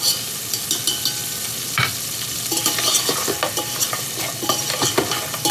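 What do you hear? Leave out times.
Beef chunks and garlic sizzling in oil in a large metal pot, with a utensil scraping and knocking against the pot as they are stirred.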